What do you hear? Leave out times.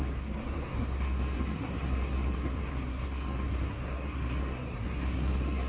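Motorboat under way at speed: engine running and wake water rushing alongside, a loud, steady rumble with a rushing hiss over it.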